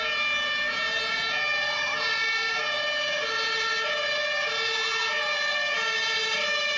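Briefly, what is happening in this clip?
Several fire engine sirens sounding together.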